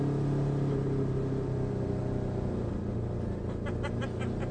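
Motorcycle engine swapped into a Smart car running steadily, heard from inside the small cabin. Laughter comes in over it near the end.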